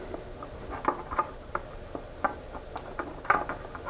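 A scatter of faint, light clicks and rustles from hands handling wires and pulling apart insulated crimp spade connectors.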